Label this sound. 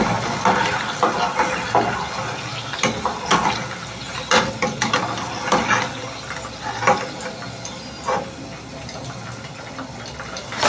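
deep frying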